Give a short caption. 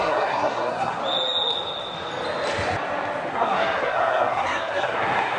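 Indoor basketball game in a large, echoing gym: a basketball dribbling on the hardwood, with the indistinct shouts and chatter of players and spectators.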